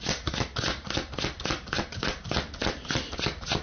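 A deck of tarot cards being shuffled by hand, a quick, even run of card clicks about five a second.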